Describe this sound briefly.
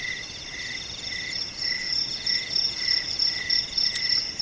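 Night-time chorus of crickets.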